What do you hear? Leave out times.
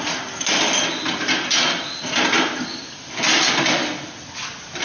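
Mop head being pushed and dragged across a hard floor.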